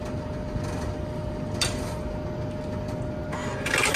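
A refrigerated vending machine hums steadily with a faint constant whine. Near the end comes a short burst of clattering, rattling noise, the loudest sound here.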